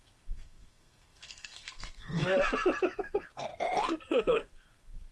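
Hearty laughter: two bursts of quick, rapid ha-ha pulses, the first about one and a half seconds in and the second just under three and a half seconds in.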